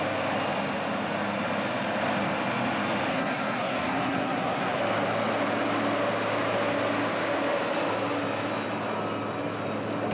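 Case IH 9150 four-wheel-drive tractor's Cummins six-cylinder diesel running steadily under load as it pulls a 13-shank chisel plow, a low, even drone that eases slightly near the end.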